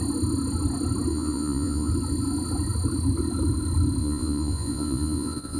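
Steady low background rumble, like a vehicle engine running, with faint steady high-pitched tones above it.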